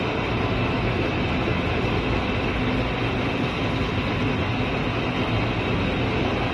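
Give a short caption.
Metal lathe running steadily while single-point cutting an M45 × 3.0 mm pitch thread on a stud bar.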